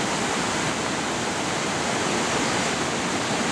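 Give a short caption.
Steady rushing of a mountain stream cascading down a rocky gorge.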